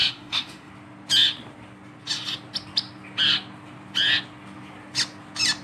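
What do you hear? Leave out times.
Male brown-throated sunbird calling.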